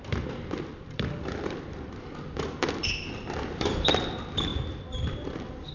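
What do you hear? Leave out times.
Squash rally: the ball smacking off rackets and walls in an irregular exchange, with sneakers squeaking on the hardwood floor and footsteps thudding.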